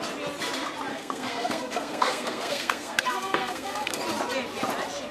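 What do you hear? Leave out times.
Many children's voices chattering at once over a meal, with scattered clinks of metal cups and cutlery against plates.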